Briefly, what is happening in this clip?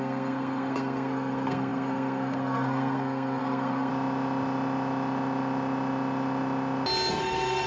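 Steady engine drone: a low hum under several held whining tones, with no rise or fall.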